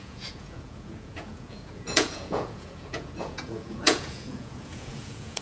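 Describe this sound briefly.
Wooden chess pieces set down on the board and chess clock buttons pressed during a blitz game: a series of sharp clicks and knocks.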